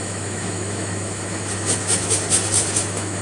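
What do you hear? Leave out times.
Garlic cloves being grated on a flat handheld metal grater.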